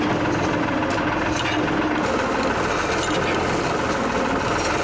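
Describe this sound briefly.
Engine of a Dando 4000 cable percussion drilling rig running steadily.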